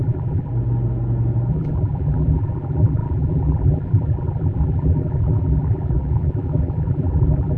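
Steady low hum of room noise, several steady tones stacked over a deep drone, with one faint tick about one and a half seconds in.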